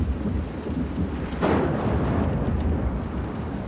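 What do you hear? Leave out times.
Hurricane storm on a TV soundtrack: a steady low rumble of rain and storm noise.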